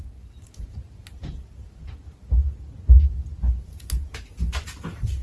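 Light clicks and a few soft knocks as varnished wooden helm handles are picked up and stood upright on a board by gloved hands, busier in the second half.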